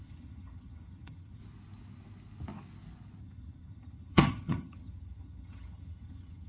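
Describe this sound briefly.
A few knocks and thumps from handling kitchen things, a wooden spatula and pan among them.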